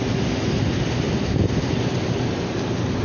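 Heavy rain falling steadily on a flooded parking lot and the cars parked in it, an even hiss.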